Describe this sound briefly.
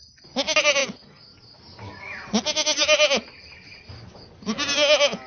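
Young goats bleating.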